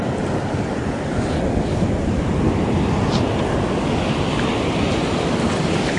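Ocean surf washing up and over the sand in a steady rush, with wind buffeting the microphone.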